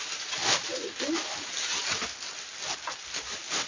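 Clear plastic wrap being handled and crinkled as it is put back over a gaming chair's backrest: irregular rustling crackles. A brief low cooing sound comes about a second in.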